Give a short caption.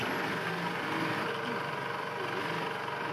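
Steady mechanical hum of workshop machinery, with the motor of an industrial sewing machine running.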